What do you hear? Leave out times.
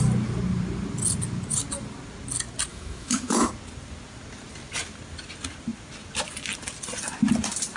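Steel scissors cutting ribbon and being handled on a table: a scattered series of sharp snips and clicks.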